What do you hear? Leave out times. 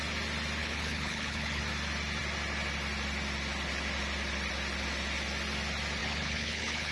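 Large Haita Iron Works vertical band sawmill running steadily, its blade sawing lengthwise through a trembesi (rain tree) log: a constant machine hum under a hiss of cutting.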